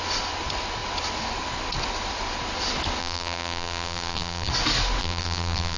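Computer mouse clicks, irregular and scattered, with a faint steady tone behind them.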